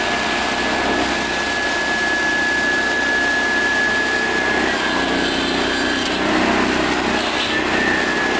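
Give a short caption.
Swing saw's 700 mm circular blade spinning, driven by a 13 hp petrol engine running steadily with a high whine. The blade cuts through firewood a few times, the whine dipping briefly at each cut.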